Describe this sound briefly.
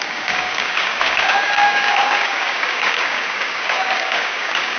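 Large audience applauding.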